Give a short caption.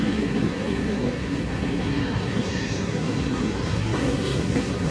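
Freight train of covered grain hopper cars rolling past close by: a steady rumble of steel wheels on the rails, with faint steady high tones over it.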